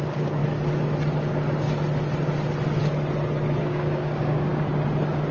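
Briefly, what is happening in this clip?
Steady, unchanging motor hum from a small hydroelectric plant's machinery, a low drone with a fainter higher tone above it, over the even rush of river water.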